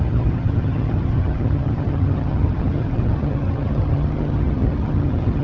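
Osaka Monorail train running along its elevated concrete beam on rubber tyres, heard from inside the front car: a steady low rumble and hum with even running noise over it.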